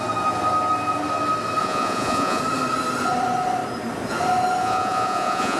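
H&H Roberts Topwell TW-50 CNC vertical machining center's table moving at rapid traverse: a steady mechanical whine from the axis drive, its tones stepping up and down a few times during the move.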